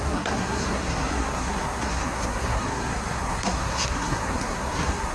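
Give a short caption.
Tennis balls struck by rackets and bouncing on a hard court during a rally: sharp pops.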